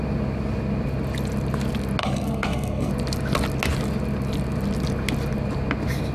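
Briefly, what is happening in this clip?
Wooden spatula working thick green-chilli miso paste in a hammered metal pan: soft squishing.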